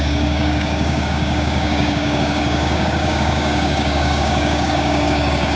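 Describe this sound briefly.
Hino dump truck's diesel engine pulling hard under load on a steep uphill hairpin, a heavy steady drone.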